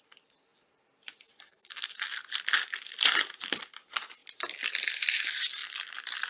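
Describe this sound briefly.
Trading card packaging being torn open and crinkled by hand. The rustling comes in bouts.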